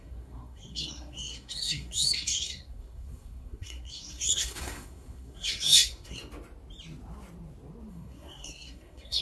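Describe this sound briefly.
Small wild birds chirping and calling.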